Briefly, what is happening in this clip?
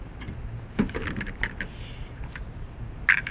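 Hard plastic cabinet parts clicking and clattering as they are handled and taken out of their plastic wrap.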